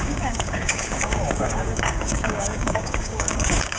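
Street hockey play: sticks tapping and clacking against a hard ball and the sport-court surface in a quick irregular run of sharp clicks, with one louder crack near the end.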